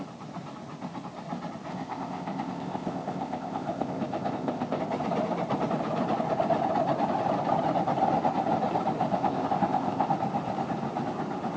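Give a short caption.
A miniature steam train running past on 10¼-inch gauge track.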